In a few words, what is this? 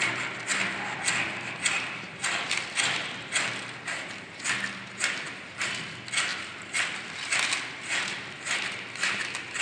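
fish tape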